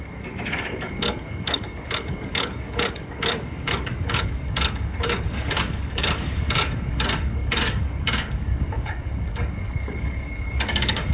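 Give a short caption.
Ratchet chain binder being cranked to tighten a transport chain on a trailer load.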